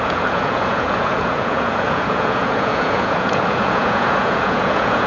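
Steady rushing of fast-flowing river floodwater.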